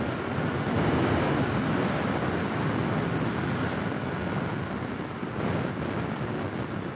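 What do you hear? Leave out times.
Steady rush of wind and road noise from riding a scooter.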